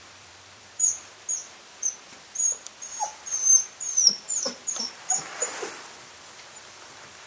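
Spanish Mastiff puppy whining in a run of about a dozen short, high-pitched squeals, some falling in pitch, starting about a second in and stopping near six seconds.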